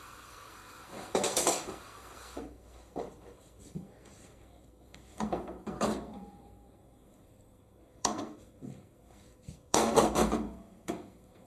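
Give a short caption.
A frying pan knocking and clattering on the cast-iron grate of a gas stove as it is moved.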